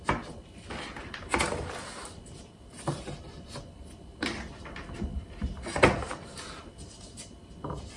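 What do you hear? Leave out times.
Rigid cork-backed place mats being handled and laid down on a wooden table: rubbing and sliding.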